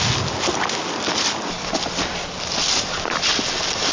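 Footsteps on a forest floor of dry leaves and thin snow: irregular scuffing steps, with a couple of sharp clicks about a second in and again near the end.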